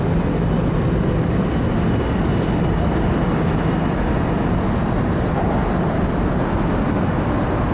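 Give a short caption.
Trackside train noise.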